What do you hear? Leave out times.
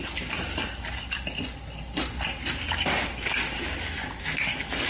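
Close-miked chewing of a mouthful of sauce-coated fried chicken: faint, irregular crunching and wet mouth clicks.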